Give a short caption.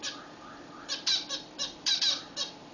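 Zebra finches calling: short, high, nasal beeps, single or in quick pairs, scattered irregularly.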